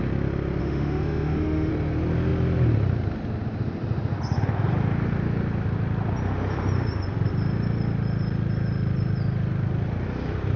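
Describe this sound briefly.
Husqvarna Svartpilen 401's single-cylinder engine running on the move, its pitch rising and falling several times as the throttle is rolled on and off.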